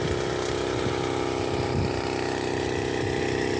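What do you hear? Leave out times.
Small engine of a Tanos motorised backpack sprayer running at a steady speed while spraying herbicide through its hand lance.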